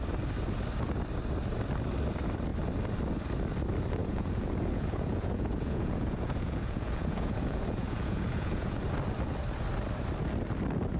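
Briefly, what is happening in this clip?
Honda NC700X's parallel-twin engine running steadily while riding along, mixed with wind buffeting on an unshielded GoPro microphone.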